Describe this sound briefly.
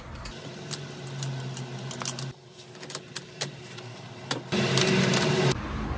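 Metal clinks and clicks from a wrench working the clamp bolt as a bicycle saddle is fitted onto its seatpost: an irregular run of small sharp clicks.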